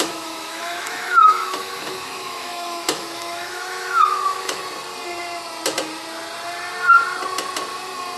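Home-built copy milling machine running while it cuts a wooden lure blank: a steady motor whine, with a short squeal and a sharp click that each come back about every three seconds.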